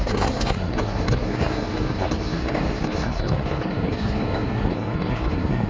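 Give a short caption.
Wind buffeting the microphone of a camera on a bicycle descending a steep grade at speed: a steady rushing noise with irregular stronger gusts.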